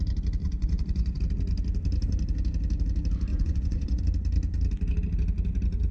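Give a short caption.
VW Mk3 Jetta 2.0 8v four-cylinder engine with a fully ported head and a very large camshaft, running steadily at idle through TT 4-2-1 headers and a Magnaflow cat-back exhaust. The exhaust note is a deep, rapid pulsing.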